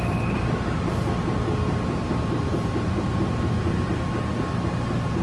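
Interior running noise of a Tobu 9050 series commuter train's unpowered cab trailer car: steady wheel-on-rail rumble with a faint steady high tone, as the train pulls into a station.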